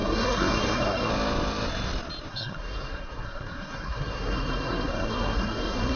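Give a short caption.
Motorcycle engine revving up through the gears again and again while riding at speed, with wind and road noise on the microphone.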